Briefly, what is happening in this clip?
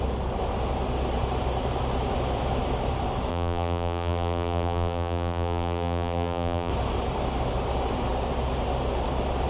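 Steady in-cabin drone of a Piper Cherokee Six 300 gliding in with its six-cylinder Lycoming engine throttled back for a simulated engine failure: low engine hum and airflow, with a thin steady high whine.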